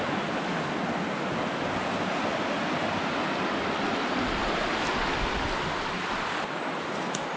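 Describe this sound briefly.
Shallow rocky river rushing steadily over stones.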